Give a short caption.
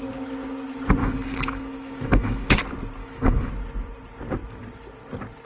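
Sailing dinghy's hull slapping through choppy waves, with the wash of water and spray along the bow and wind on the microphone; about seven sharp thumps as the bow hits waves.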